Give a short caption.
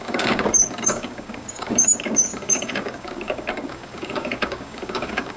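Canal lock paddle gear being wound up with a windlass: the pawl clicks over the ratchet wheel in runs of quick clicks, with short pauses between turns, as the paddles are opened to empty the lock.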